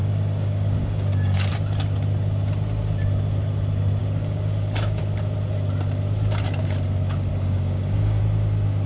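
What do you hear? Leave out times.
Kubota mini excavator's diesel engine running steadily as the operator works the boom and lowers the bucket to the ground. A few short metallic knocks and clanks come at scattered moments.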